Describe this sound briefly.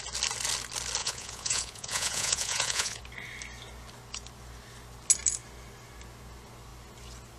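A thin plastic bag crinkling as it is handled, with small metal clinks from the empty metal watercolor pans inside it. This comes in two bouts.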